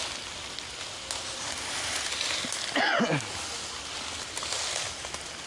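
Footsteps rustling and crunching through dry leaf litter and undergrowth, with a few small twig snaps. About halfway through, a man lets out one short, loud shout that drops in pitch.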